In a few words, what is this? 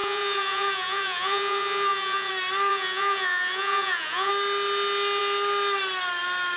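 rotary tool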